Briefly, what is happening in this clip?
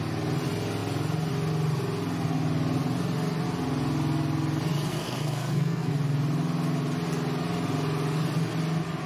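125 cc quad bike engine running, its pitch shifting up and down.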